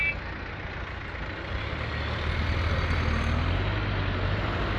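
Heavily loaded dump truck's diesel engine running under load, a low steady drone that builds over the first couple of seconds and then holds.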